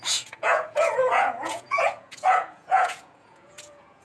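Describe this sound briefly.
A dog barking: a quick run of about ten short barks.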